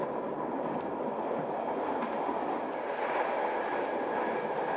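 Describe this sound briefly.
A train in motion: steady running noise of wheels on rails, with faint whining tones that come and go.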